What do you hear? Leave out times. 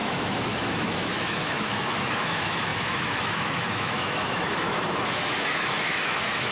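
Steady, dense rocket-engine noise of a Space Shuttle launch, heard from launch footage played through a display screen's speakers.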